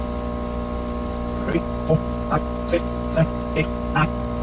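Steady electrical hum from the reef aquarium's running equipment. From about one and a half seconds in, a run of short light ticks comes about twice a second, as powder is measured out with a small scoop.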